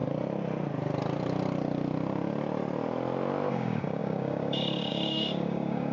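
150 cc motorcycle engine accelerating under a rider, its pitch climbing steadily through the revs, dropping sharply at a gear change about four seconds in, then running on strongly. A brief high-pitched tone sounds about five seconds in.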